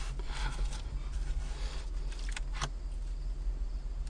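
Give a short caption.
A small hand digging tool scraping and picking through damp privy fill in short, irregular strokes. A steady low hum runs underneath.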